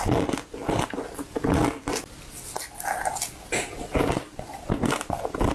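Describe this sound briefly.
Close-up crunching and chewing of shaved ice and frozen ice chunks: quick runs of sharp crunches with short pauses between mouthfuls, with a metal spoon scooping ice from a steel pot.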